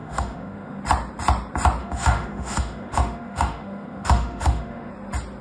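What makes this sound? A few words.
kinetic sand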